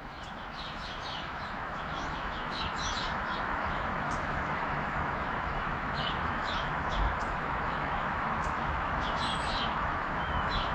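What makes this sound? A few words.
birds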